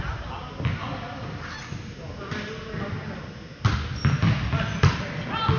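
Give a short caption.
Indoor volleyball play in a large, echoing gym hall: the ball is struck and hits the floor again and again in sharp smacks, among indistinct players' voices.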